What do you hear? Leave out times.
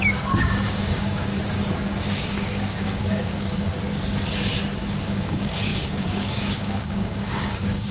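Outdoor rural ambience: scattered short bird chirps over a steady high insect whine and a low steady hum.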